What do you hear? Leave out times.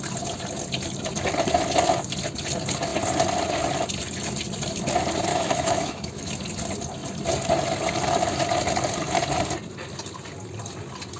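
Kitchen tap running into a steel sink while hands rinse under the stream.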